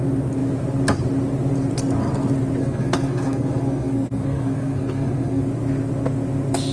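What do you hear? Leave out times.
A steady mechanical hum that holds one level throughout, with a dozen or so sharp clicks and knocks scattered through it.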